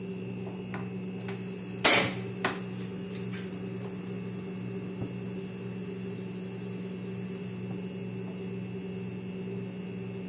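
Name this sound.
kitchen appliance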